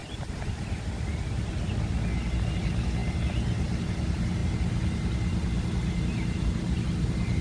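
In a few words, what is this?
vehicle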